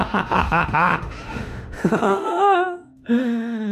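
A man laughing in quick rhythmic bursts, then a falling, drawn-out vocal sound and a held note near the end.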